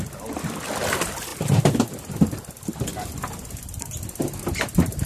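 Steady rumble of a fishing boat at sea, with scattered knocks and brief snatches of voices.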